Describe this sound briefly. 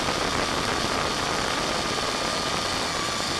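A radio-controlled model airplane's motor and propeller running steadily, heard from its onboard camera with a thin steady whine over a dense rushing hiss.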